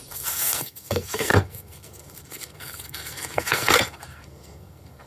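Paper rustling and crinkling as a folded paper instruction leaflet is handled and opened. There are brief rustles about a half and one and a half seconds in, and the loudest crinkle comes around three and a half seconds in.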